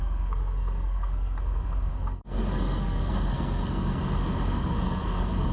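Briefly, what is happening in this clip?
Semi-truck's diesel engine idling steadily, a low hum under a steady hiss.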